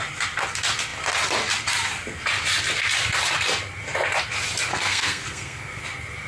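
Siamese cat rubbing its face on and rolling over a wooden floor: a run of irregular, scratchy, crinkly rustles and clicks that dies away after about five seconds.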